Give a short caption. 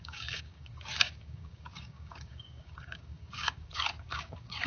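Siberian husky chewing and crunching a wedge of watermelon rind: a run of irregular crisp crunches.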